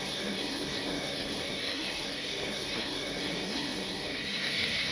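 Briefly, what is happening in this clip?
Embraer E-190's GE CF34 turbofan engines heard from inside the cockpit, a steady whine and drone with cockpit air hiss while taxiing.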